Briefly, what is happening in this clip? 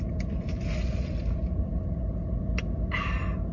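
A parked car running, heard from inside the cabin.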